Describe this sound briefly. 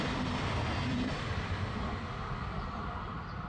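A train approaching and running past.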